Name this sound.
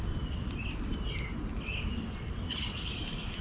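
bird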